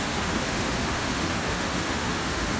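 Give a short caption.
Loud, steady rush of the Iguaçu Falls' water plunging over the cliff.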